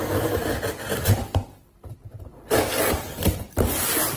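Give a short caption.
A knife slitting the packing tape along a cardboard box and scraping over the cardboard, with the tape and flaps rubbing and tearing.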